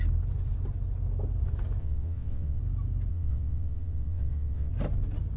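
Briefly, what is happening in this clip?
Cab interior of a 1970 Chevrolet 2500 pickup on the move.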